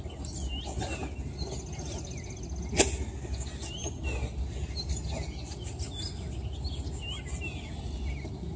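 Songbirds chirping and calling again and again over a low wind rumble, with one sharp click about two and a half seconds in.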